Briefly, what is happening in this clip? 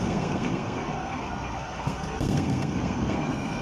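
An aerial fireworks display: shells bursting in a rapid, irregular string of bangs over continuous crackling.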